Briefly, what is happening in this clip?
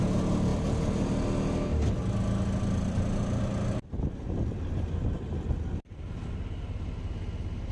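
Auto-rickshaw engine running steadily on the move, with wind and road noise rushing in through the open side.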